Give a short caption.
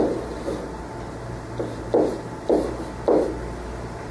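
Pen writing on a whiteboard.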